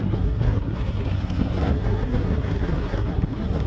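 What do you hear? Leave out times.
Steady wind noise on the camera microphone of a Yamaha FJR1300AE motorcycle cruising at motorway speed, with engine and tyre noise underneath.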